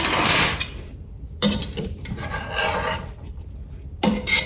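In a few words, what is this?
aluminium foil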